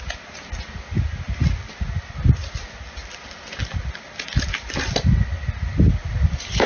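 Desk handling noises as stationery is sorted: irregular soft low thumps with a few light clicks and paper rustles, the sharpest click about six and a half seconds in.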